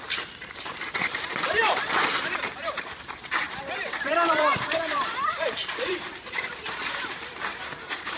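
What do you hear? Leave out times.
Players shouting and calling to each other during an amateur seven-a-side football match, with a few sharp knocks of the ball being kicked.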